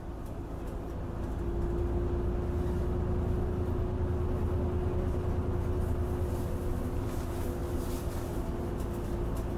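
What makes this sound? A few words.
vehicle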